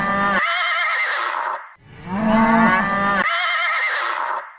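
Horse whinnying twice, the same quavering call played back to back, each about two and a half seconds long.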